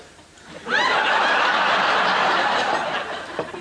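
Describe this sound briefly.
Audience laughter.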